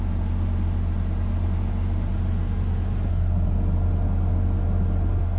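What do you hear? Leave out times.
New Holland C238 skid steer's diesel engine running steadily, heard from inside the cab.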